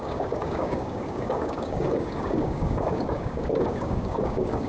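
Wind on the microphone and water moving against the hull of a small aluminum fishing boat, an uneven, noisy wash.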